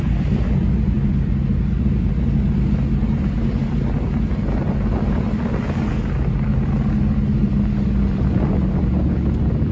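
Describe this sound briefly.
The 5.9-litre V8 of a Jeep Grand Cherokee ZJ with bolt-on mods, cruising, heard from inside the cabin with road noise.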